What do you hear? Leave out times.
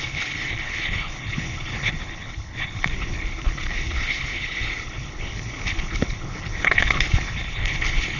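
Mountain bike riding down a dirt trail: a steady rolling noise from the tyres.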